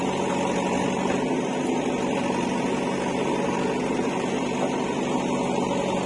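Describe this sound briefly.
JCB 3DX backhoe loader's four-cylinder diesel engine running steadily under hydraulic load while the backhoe digs, its pitch shifting slightly now and then. A few sharp knocks come from the bucket working the stony murum soil.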